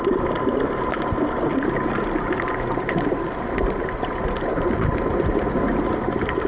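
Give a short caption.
Underwater ambience picked up by a submerged camera: a steady muffled water noise with many small crackles and a faint steady high tone.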